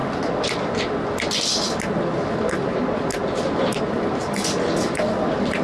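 Wrapping paper crinkling and snapping as a new book is unwrapped for its release: about ten sharp clicks scattered through, with one longer crinkly rustle about one and a half seconds in.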